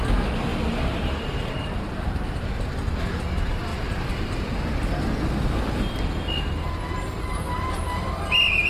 India, Karnataka, Dharwad, Old bus station, march, crowd
Hubli, Karnataka, India, 28 October 2009, ~14:00